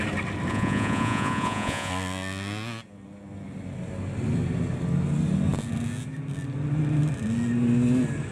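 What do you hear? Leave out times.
Classic off-road enduro motorcycles ridden through a ploughed-field section, their engines revving up and down with the throttle, sometimes more than one at once.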